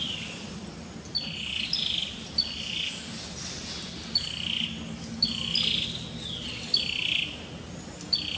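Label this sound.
animal call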